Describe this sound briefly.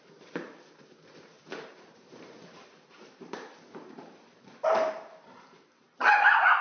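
Shih Tzu barking.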